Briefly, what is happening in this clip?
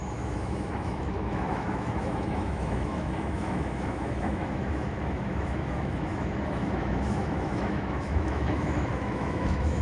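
Inside an MTR M-Train electric metro carriage in motion: a steady low rumble of wheels on the track and running gear, with faint steady whining tones over it.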